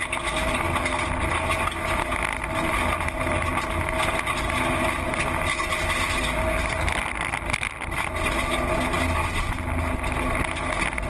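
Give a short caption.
Engine and road noise inside a Subaru Impreza rally car's cabin, driven hard on a special stage. The engine sound is loud and steady.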